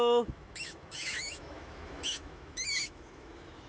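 Kittens giving four short, high-pitched squeaky mews within about three seconds.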